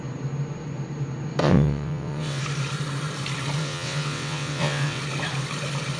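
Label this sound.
tap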